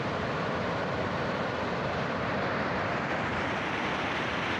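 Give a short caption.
Muddy floodwater and debris rushing across a mountain road: a loud, steady rush of water.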